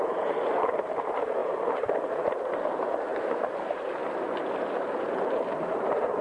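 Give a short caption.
Skateboard wheels rolling over rough asphalt: a steady, loud rumble heard close up from a moving board, with a few faint clicks.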